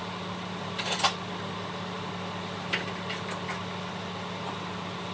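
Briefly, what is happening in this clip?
A steady low hum.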